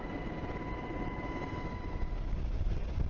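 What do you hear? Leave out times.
Helicopter noise heard from the aircraft: engine and rotor running as a dense low rumble.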